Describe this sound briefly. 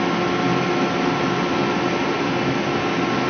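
Mori Seiki NVX5100 vertical machining center's spindle running at a steady speed with no cutting: an even whine of several steady tones over a rush of noise, sounding smooth and healthy.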